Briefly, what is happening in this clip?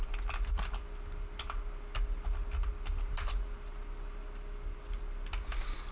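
Typing on a computer keyboard: scattered, irregular keystrokes.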